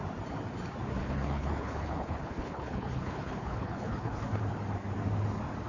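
Low engine rumble with a faint hum, swelling about a second in and again near the end.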